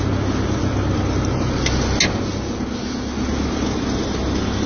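Street sweeper running, heard from inside its cab: a steady low drone, with a sharp click a little over two seconds in.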